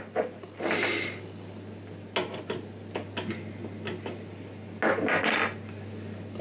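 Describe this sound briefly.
Metal clinks, knocks and scrapes from hand-handling a bench pillar drill: a bit being fitted in the chuck and the steel machine vise being shifted on the drill table.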